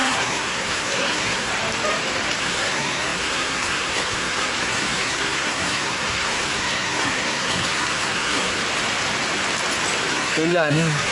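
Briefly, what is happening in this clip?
Steady rain falling, an even hiss with no letup.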